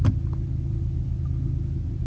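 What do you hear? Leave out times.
Steady low hum of a car's idling engine heard inside the cabin.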